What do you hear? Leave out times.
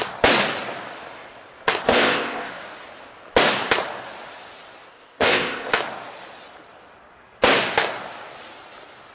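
A fireworks battery (cake) firing aerial shots in sequence. Each shot is a sharp bang, sometimes two close together.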